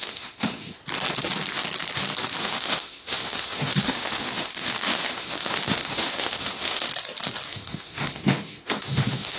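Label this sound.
plastic bag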